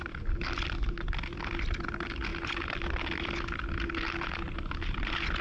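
Wind rumbling on the microphone, with hissing, crackling bursts about once a second and a faint steady hum underneath.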